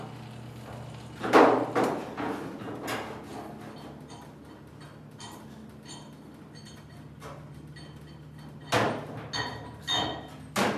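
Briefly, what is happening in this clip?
Scattered sharp metal clanks and knocks.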